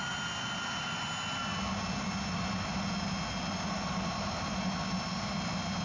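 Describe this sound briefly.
Twin Williams FJ44-4A turbofans of a Pilatus PC-24 business jet running at taxi power as the jet taxis past.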